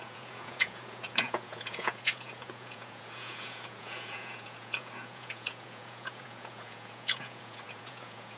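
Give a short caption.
Close-miked chewing of a sausage sandwich.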